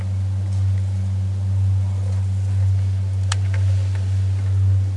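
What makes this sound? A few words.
hum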